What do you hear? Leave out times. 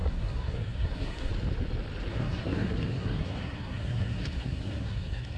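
Wind buffeting the camera's microphone as a mountain bike rides fast down a dirt trail, with a steady low rumble from the tyres and scattered clicks and rattles from the bike over bumps.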